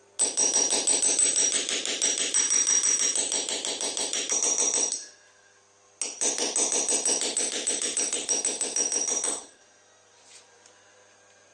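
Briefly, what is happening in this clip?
Small hammer rapidly tapping a steel punch, dotting a pattern into copper sheet through a paper template.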